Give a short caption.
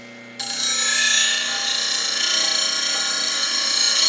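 A steel spindle gouge ground on a bench grinder's CBN wheel.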